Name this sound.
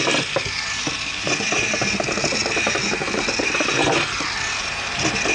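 toy car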